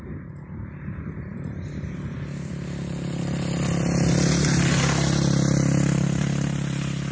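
Off-road rally motorcycle approaching at speed and passing close by, its engine note growing louder to a peak about halfway through and then fading as it rides away.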